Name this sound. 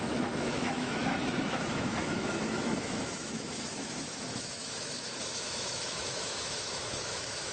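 diesel locomotive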